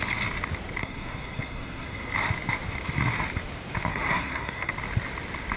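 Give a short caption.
Small waves lapping and slapping against a small boat's hull in irregular little splashes.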